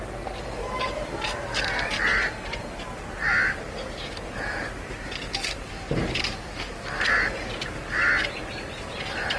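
Crows cawing several times, short harsh calls spaced irregularly a second or more apart, over light clicks and scrapes of a small knife peeling and cutting onions.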